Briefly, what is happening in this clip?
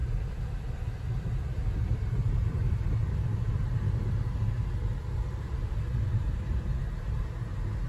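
Car engine and road noise heard from inside the cabin while driving.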